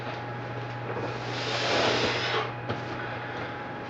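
A man breathing hard through a set of dumbbell curls: one long heavy breath swells and fades in the middle, over a steady low hum.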